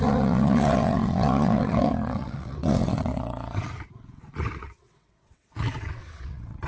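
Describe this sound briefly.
Lion and tiger roaring in a fight, in four loud stretches, each breaking off suddenly.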